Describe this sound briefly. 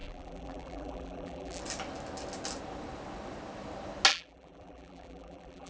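Go stones being set down on a wooden go board.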